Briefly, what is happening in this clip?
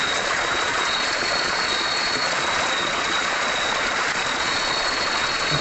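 Night-time insect chorus.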